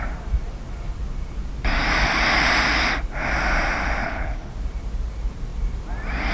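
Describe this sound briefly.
A person breathing deeply and slowly.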